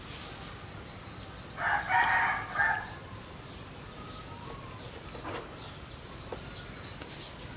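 A rooster crows once, about two seconds in, lasting about a second, over faint bird chirps.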